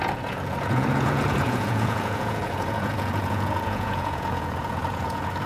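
Boat's outboard motor running steadily, a low engine hum with a constant whine above it.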